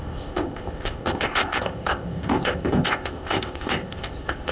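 A hand tool tightening the transformer's mounting screws in an oscilloscope's metal chassis: a run of about a dozen sharp, irregular clicks and small metal knocks.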